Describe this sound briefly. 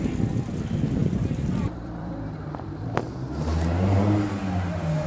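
Street noise with a low rumble.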